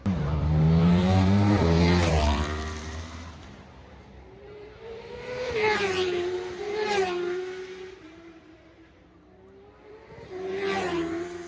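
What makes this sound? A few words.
racing motorcycle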